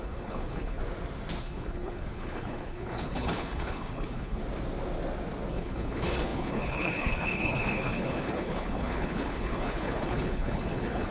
彰化車站, Taiwan - walking in the Station
From the station hall, Through the flyover, To the station platform, Train arrived
Changhua County, Taiwan, 3 March